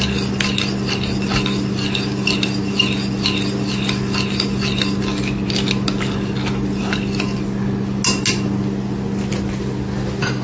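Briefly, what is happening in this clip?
Metal spoon stirring yeast, sugar and warm water in a ceramic bowl to dissolve them.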